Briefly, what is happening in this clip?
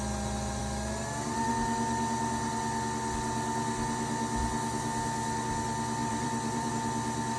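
Nespresso Vertuo coffee machine brewing.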